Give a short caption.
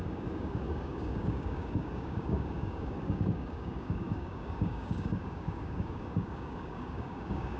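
Seoul Subway Line 8 train running through a tunnel, heard from inside the car: a steady low rumble with frequent sharp clicks and rattles from the wheels on the track, and a faint steady high tone.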